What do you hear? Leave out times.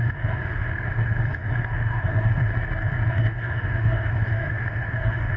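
Engine of an open off-road buggy running steadily while driving down a gravel track, picked up close to the engine, over road and wind noise. The engine pitch stays fairly even, without big revs.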